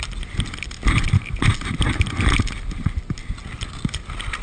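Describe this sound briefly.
Skis sliding and scraping over snow during a run through trees, with frequent short knocks and clatters.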